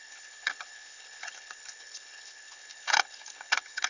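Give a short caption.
Clanks, knocks and scrapes of a steel car subframe being gripped, shifted and turned over on a steel workbench.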